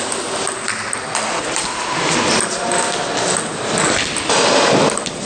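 Table tennis rally: the ball clicking off the bats and bouncing on the table in a quick, irregular series of sharp ticks, over the steady background noise of a sports hall.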